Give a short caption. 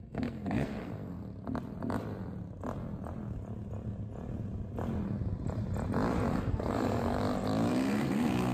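Suzuki DR-Z400's single-cylinder four-stroke engine, running on a freshly fitted Keihin FCR carburetor, revving and accelerating through the gears as the bike is ridden, its pitch rising and falling again and again.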